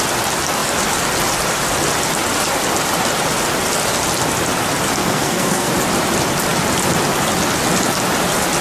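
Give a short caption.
Steady rain falling: an even hiss with many separate drop hits ticking through it.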